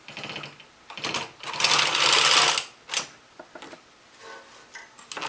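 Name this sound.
knitting machine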